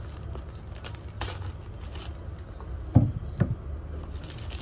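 Thin plastic bag crinkling and rustling as it is opened by hand, in short scattered crackles, with two dull thumps a little after three seconds in.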